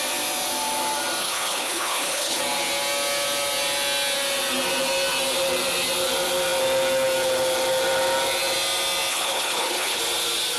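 Corded angle grinder with a cutting disc slicing through the steel body mounts on a van chassis rail: a loud, steady high whine over a harsh hiss of grinding, the pitch sagging slightly under load around the middle.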